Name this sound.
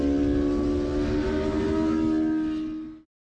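motorcycle engine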